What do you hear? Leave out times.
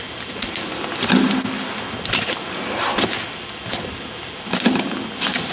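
Scattered light clicks, taps and soft rustles at irregular intervals.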